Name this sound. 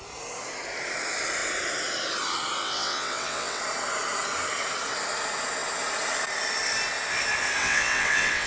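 dust extractor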